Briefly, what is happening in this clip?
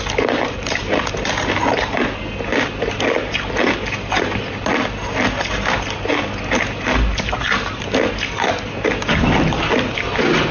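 Hard ice being bitten and chewed.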